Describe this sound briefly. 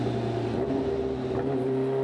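Kawasaki Ninja H2R's supercharged inline-four engine running hard while the bike stands still.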